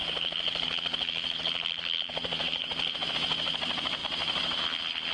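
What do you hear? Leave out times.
Two-bladed turbine helicopter hovering and manoeuvring close by.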